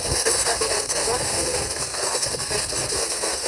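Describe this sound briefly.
FM radio receiver tuned to a weak, distant station: steady hiss and crackle of noisy reception.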